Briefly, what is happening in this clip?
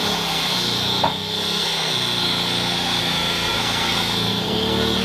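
Angle grinder cutting through a bolt on a manure auger shaft, its speed sagging and recovering as the disc bites.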